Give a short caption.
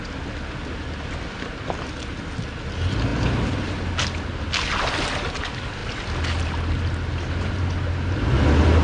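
2018 Toyota Tundra's V8 engine running at low speed as the truck crawls a rocky dirt off-road trail. The engine note rises and falls, and the tires crunch over rocks and dirt in several short bursts.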